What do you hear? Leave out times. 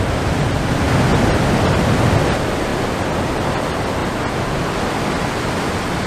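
Ocean surf breaking.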